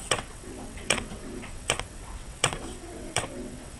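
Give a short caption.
Canon imageRUNNER 2202-series copier making an abnormal repeated click.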